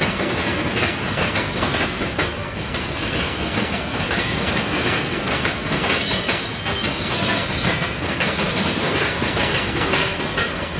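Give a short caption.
Empty coke hopper cars rolling past, their wheels clattering steadily over the rail diamond crossing.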